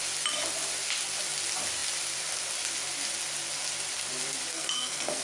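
Meatballs in sauce sizzling steadily in a frying pan, with a few light, ringing clinks.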